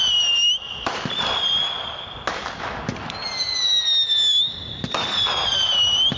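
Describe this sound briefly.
Fireworks whistling.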